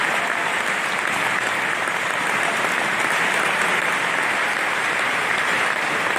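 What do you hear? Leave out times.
Large concert-hall audience applauding, a dense, steady clapping that keeps the same level.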